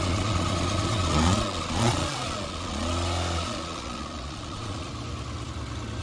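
Freshly rebuilt Ferrari 250 V12 engine running on a test stand during its break-in run. It is revved by hand at the carburettor throttle linkage a few times about one and a half to three and a half seconds in, then settles back to a steady idle.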